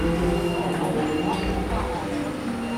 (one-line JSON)
{"title": "Sanmin Park - Community Centre", "date": "2012-03-29 16:18:00", "description": "in the Community Centre, Living in the vicinity of the old people are gathering and singing, Sony ECM-MS907, Sony Hi-MD MZ-RH1 (SoundMap20120329- 28)", "latitude": "22.65", "longitude": "120.30", "altitude": "11", "timezone": "Asia/Taipei"}